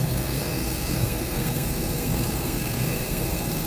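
Steady low hiss with a faint hum underneath: the background noise and room tone of an open studio microphone.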